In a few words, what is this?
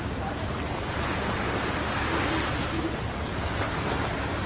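waves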